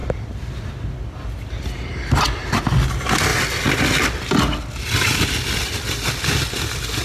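Plastic wrapping crinkling and rustling in irregular bursts with a few sharp clicks, starting about one and a half seconds in, as a new ignition coil is unwrapped.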